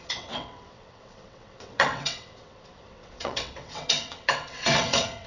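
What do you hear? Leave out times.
Metal kitchen utensils clinking and knocking against a stainless steel stockpot and each other.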